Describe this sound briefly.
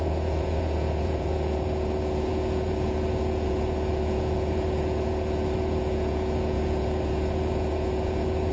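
Cessna 172's piston engine and propeller running steadily in flight: a loud, even drone with a deep hum.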